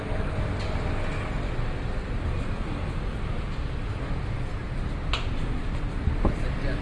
Nong'an St., Zhongshan Dist. - walking in the Street
walking in the Nong'an St.., Traffic Sound, toward Songjiang Rd., Binaural recordings, Zoom H4n+ Soundman OKM II